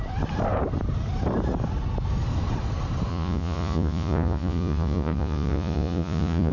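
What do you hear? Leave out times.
Wind buffeting the helmet-mounted action camera's microphone while riding a Sur-Ron electric dirt bike.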